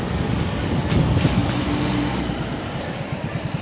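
Motorcycle engine running at low speed with a rapid, even beat, over road and wind noise; the beat grows clearer near the end.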